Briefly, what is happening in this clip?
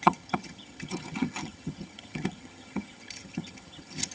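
A large knife scraping the scales off a whole red fish on a wooden chopping board: sharp scraping knocks of the blade on fish and wood.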